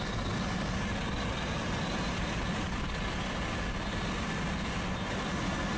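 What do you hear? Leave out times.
Steady engine and road rumble heard from inside a vehicle.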